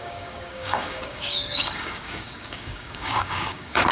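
Chef's knife on a wooden cutting board while dicing a tomato: a single knock about a second in, then a quick clatter of knife strikes and scraping near the end as the diced tomato is gathered. Faint, brief high chirps in between.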